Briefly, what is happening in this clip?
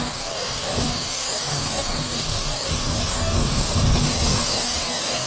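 Parrot AR.Drone quadcopter's electric rotors whirring steadily in flight, the pitch wavering a little as it manoeuvres.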